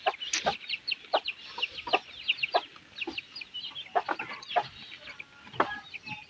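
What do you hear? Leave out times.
Chickens clucking with small birds chirping, a steady run of short high calls.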